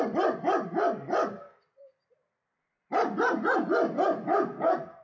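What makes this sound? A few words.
dog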